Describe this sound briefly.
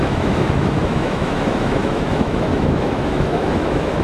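Loud, steady wind rushing over the microphone as a Honda CBR600F3 sport bike is ridden, with the bike's inline-four engine faintly audible beneath it.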